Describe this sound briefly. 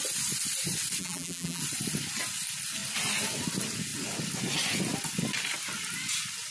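Chopped tomatoes and other vegetables sizzling in hot oil in a metal pot.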